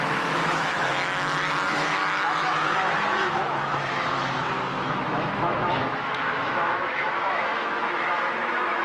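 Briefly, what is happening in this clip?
A pack of four-cylinder Four Fun stock cars racing on a short oval track, several engines overlapping and rising and falling in pitch as the cars accelerate, lift and pass by.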